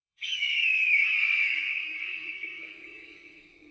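A single long, high bird call that starts suddenly, glides slowly down in pitch and fades out over about three seconds.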